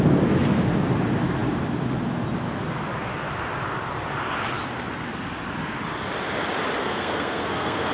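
Jet airliner engines rumbling as a Boeing 737-800 climbs away after takeoff, loudest at the start and fading over the next few seconds. About two-thirds of the way in, a steady hiss of wind and distant airport noise takes over.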